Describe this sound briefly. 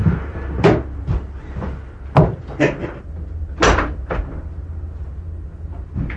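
A string of irregular knocks and clunks from a cupboard and objects being handled on a shelf, over a steady low hum.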